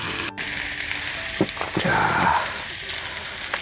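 Lamb ribs sizzling in a cast iron grill pan: a steady frying hiss, cutting out for an instant about half a second in.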